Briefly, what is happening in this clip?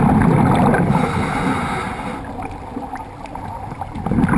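Scuba regulator breathing heard underwater through a GoPro housing.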